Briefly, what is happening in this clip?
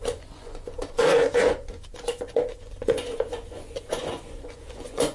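Hand drum auger's steel cable rattling and scraping against the metal bathtub drain as it is worked through the pipe. Irregular clicks and scrapes.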